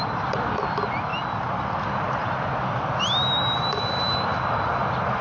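Shepherd's whistle commands to a working sheepdog: a short whistle that rises and holds at the start, and a longer one that rises and then holds steady about three seconds in. A few sharp clicks come between them.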